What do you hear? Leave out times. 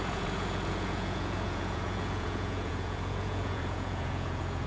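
Farmall 1066's turbocharged six-cylinder diesel engine running steadily while pulling a rotary mower through grass, slowly growing fainter as the tractor drives away.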